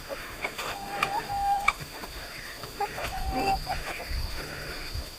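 A hen making short, level-pitched calls in three pairs, with crickets trilling steadily in the background.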